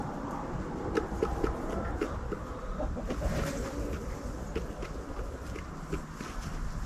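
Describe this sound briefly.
Backyard hens clucking softly now and then while pecking at a carved pumpkin.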